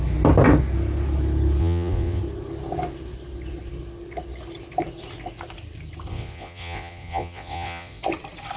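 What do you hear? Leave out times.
Liquid poured from a plastic bottle into a cut-down plastic bottle holding scraps of old battery metal, splashing and dripping as it covers the metal to dissolve it for homemade solder flux.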